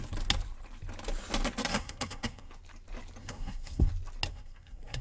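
A spoon clicking and scraping in a glass bowl as mixed bibimbap rice is scooped noisily, over close-miked chewing. A louder knock comes about four seconds in.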